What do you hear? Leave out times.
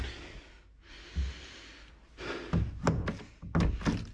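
Demolition of old interior ceiling and wall material: a long run of irregular heavy thuds and knocks, with stretches of crunching and scraping as pieces break off and come down.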